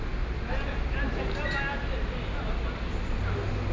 鼓山區惠安里, Kaohsiung City - The river yacht
The river yacht, Traffic Sound
Sony PCM D50+ Soundman OKM II
Kaohsiung City, Taiwan, 21 May 2014